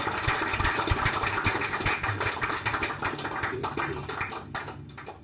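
A small group applauding, many hands clapping at once; the clapping fades away near the end.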